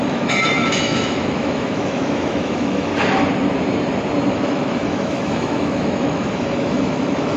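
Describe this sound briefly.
A steady mechanical drone with a low hum, broken by a few brief clicks of small metal parts being handled.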